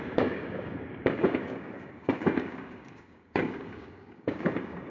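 Fireworks going off: a run of about eight bangs, some in quick pairs, each fading out over a second or so.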